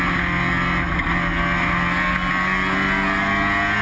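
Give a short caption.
Rotary engine of an IT7 Mazda RX-7 race car running hard under racing load. Its pitch holds, drops and climbs again through shifts and corners.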